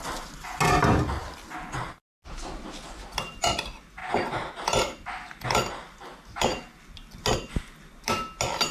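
A metal spoon stirring liquid in a small ceramic bowl, clinking sharply against the bowl in an irregular string of taps. Earlier, about a second in, a louder knock and scrape as chopped chillies are pushed off a knife blade into the bowl.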